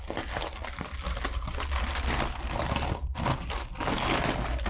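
Paper sandwich wrapper crinkling and rustling as a wrap is unwrapped by hand, a dense run of crackles with sharper crinkles along the way.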